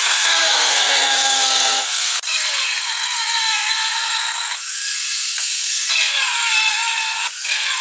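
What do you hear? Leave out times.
Angle grinder with a thin cut-off disc cutting through a hardened steel circular saw blade: a steady grinding hiss with the motor's whine dipping and rising as the disc is pressed into the steel.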